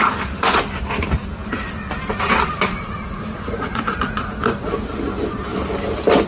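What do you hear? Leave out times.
Hands handling the plastic and cardboard packaging of a boxed pair of earphones: scattered clicks, taps and light scrapes.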